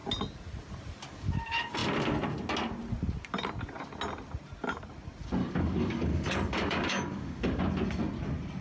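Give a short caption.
Bronze castings clinking and knocking against each other and the wooden crate as they are shoved into place by hand.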